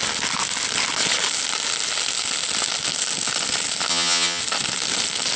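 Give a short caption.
Stew cooking in a pot over a campfire: a steady crackling sizzle with a few sharp clicks.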